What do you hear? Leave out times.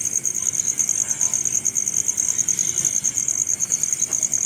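Insects trilling in a steady, high-pitched drone, over a low rumble.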